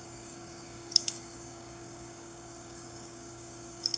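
Light clicks of hands handling a metal fly reel: two quick clicks about a second in and two more near the end, over a steady electrical hum.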